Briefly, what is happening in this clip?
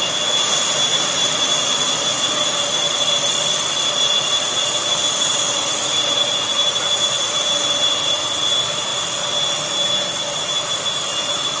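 Gantry CNC plasma cutting machine cutting a steel plate.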